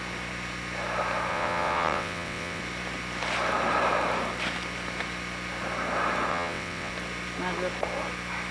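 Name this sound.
breathing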